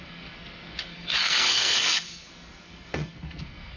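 Cordless DeWalt 20V drill-driver running in one short burst of about a second, a little after a click. A few light knocks follow near the end.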